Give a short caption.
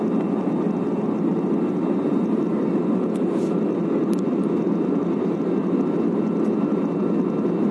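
Steady cabin drone of an Airbus A320-family jetliner in flight, heard from a window seat over the wing: jet engine and airflow noise, with a faint steady whine above it.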